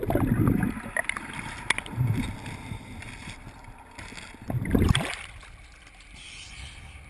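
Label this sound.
bubbles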